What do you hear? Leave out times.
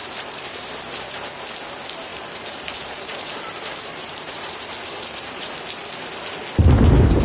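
Thunderstorm: steady heavy rain.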